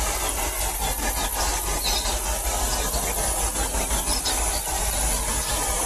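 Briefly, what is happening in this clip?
Low steady rumble of a distant diesel locomotive moving slowly while shunting ballast wagons, under a constant high buzz of insects, with a few short chirps.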